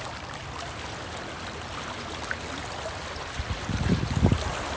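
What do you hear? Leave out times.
Small choppy lake waves lapping and splashing against a rocky shoreline.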